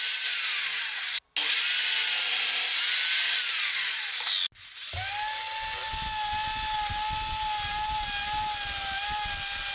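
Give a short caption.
Electric sliding compound miter saw running and cutting a wooden block, its motor whine sliding down in pitch as the blade spins down and breaking off abruptly several times.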